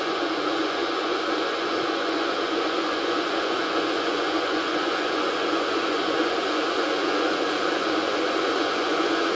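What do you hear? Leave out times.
T-fal Justine+ electric kettle heating water: a steady rushing hiss that grows slowly louder as the water heats toward the boil.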